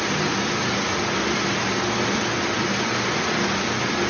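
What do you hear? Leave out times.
Large commercial dishwashing machine running: a steady rush of spraying water over a low motor hum.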